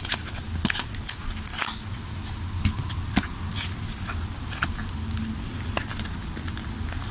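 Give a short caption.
Fingernails picking at and peeling tape off a clear plastic trading-card holder: scattered small clicks and scratches, with short bursts of tape tearing away.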